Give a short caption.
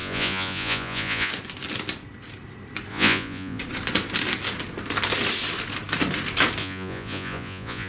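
A laptop's white protective plastic bag crinkling and rustling as it is handled, opened and the laptop pulled out, in irregular crackly bursts.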